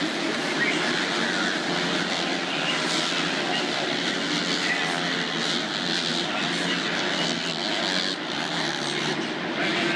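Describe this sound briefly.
Pack of 250cc four-stroke supercross bikes racing around an indoor stadium track, their engines blending into a steady, echoing din, with voices mixed in throughout.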